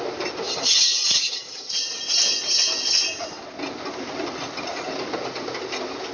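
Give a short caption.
A pair of racing bulls pulling a wooden sled over a dirt track, giving a steady rattling, scraping clatter.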